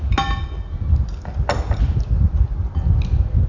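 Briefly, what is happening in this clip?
Tableware clinking: chopsticks and a spoon tapping against plates and a glass sauce bowl, several separate clinks with a short ring.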